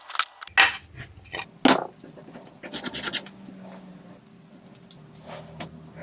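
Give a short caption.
Disc sander grinding the curved edge of plywood pieces, with a whine that rises and falls as the wood is worked against the disc.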